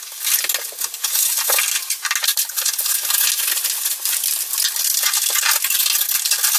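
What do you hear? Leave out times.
Metal hand tools scraping, tapping and clinking at a vinyl plank floor and baseboard.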